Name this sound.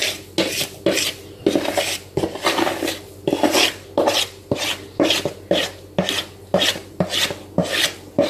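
spoon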